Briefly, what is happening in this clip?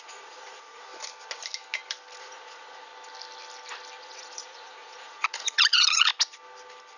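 Knocks and clatter of equipment being handled on a stainless steel workbench.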